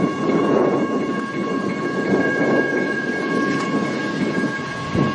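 SNCF TGV Sud-Est high-speed train sounding its horn: a long, steady high two-note blast over the rumble of the running train. The horn notes fade out near the end while the rumble goes on.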